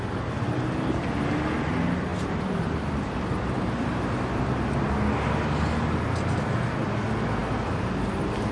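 Steady city street traffic noise, with a car's engine running as a Ford Mondeo drives up and pulls in to the kerb.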